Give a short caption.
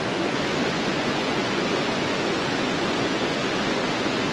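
Waterfall rushing steadily.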